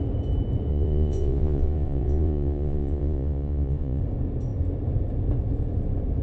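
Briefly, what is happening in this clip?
Metro train running, heard from inside the car: a steady low rumble of wheels on track with a faint motor hum.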